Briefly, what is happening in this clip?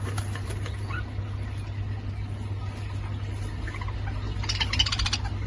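Budgerigars in an aviary.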